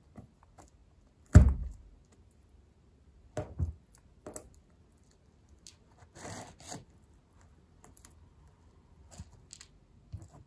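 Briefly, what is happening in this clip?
A leather boot's stiletto heel grinding the splintered remains of a wooden pencil: irregular snaps, cracks and crunches of wood splinters.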